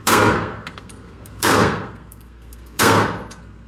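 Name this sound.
pistol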